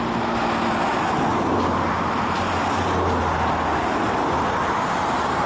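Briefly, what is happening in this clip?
Steady city road traffic running past, with an Ansaldo Breda Sirio tram rolling slowly toward the stop along its tracks.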